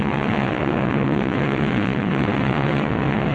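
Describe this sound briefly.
Piston warplane engines running loud, their pitch sliding up and down as the planes dive.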